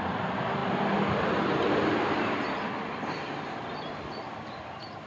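A vehicle passing by: a wide rushing noise that swells to a peak about one and a half seconds in, then slowly fades. Short bird chirps come through near the end.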